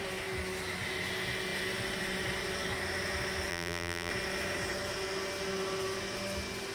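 Countertop blender running steadily at full speed, blending a coconut smoothie, its motor giving a constant whir with a steady hum under it.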